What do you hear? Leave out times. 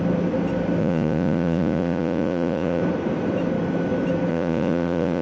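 Steady mechanical hum and hiss with a constant high whine.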